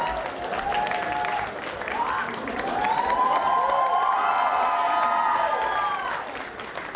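Audience applauding, with voices laughing and calling out over the clapping after a stand-up joke. It swells in the middle and dies down near the end.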